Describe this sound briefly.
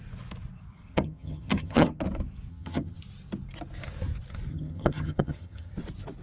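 Hard plastic parts of a fishing kayak being handled, clacking and knocking.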